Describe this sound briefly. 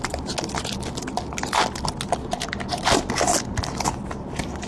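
Thick trading cards handled and flipped through by hand: a quick run of clicks, snaps and rustles of card stock.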